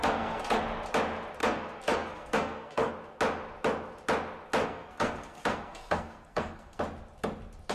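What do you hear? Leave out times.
Hammer blows chipping away ceramic wall tile and the cement wall behind it. A few scattered strikes come first.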